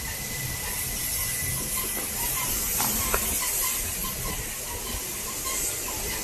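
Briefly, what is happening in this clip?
Bernina Express train running through a tight curve, heard from on board: a low rumble of the wheels and a high hiss.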